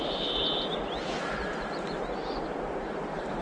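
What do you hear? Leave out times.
Small songbirds chirping and trilling a few times over a steady outdoor background hiss.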